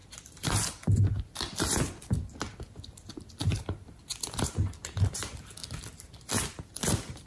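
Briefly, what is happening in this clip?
Slime being kneaded and squished by hand, giving irregular sharp clicking crackles.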